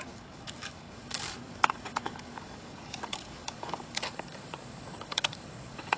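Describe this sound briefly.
Irregular small clicks and ticks of a #1 Phillips hand screwdriver turning out small screws from the sheet-metal bracket of an LED video wall module.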